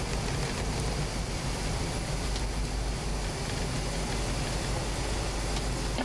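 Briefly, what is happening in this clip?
Inside the cabin of an Avro RJ100 rolling on the ground after landing, there is a steady low rumble of the airframe and the engines. A turbofan whine slowly falls in pitch as the engines wind down toward idle.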